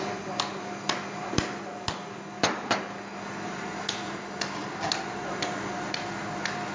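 Sharp knocks repeating about twice a second, over a steady hum.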